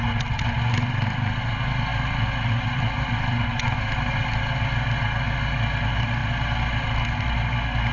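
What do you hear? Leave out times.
Coleman CT200U mini bike's 196cc single-cylinder four-stroke engine running steadily at a fairly even throttle while being ridden.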